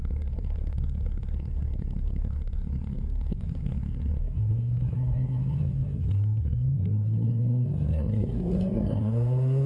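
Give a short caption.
Turbocharged 4.0-litre V6 of a 2007 Ford Mustang running low and steady.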